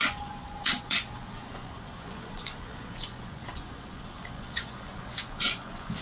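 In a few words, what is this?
spoon and bowl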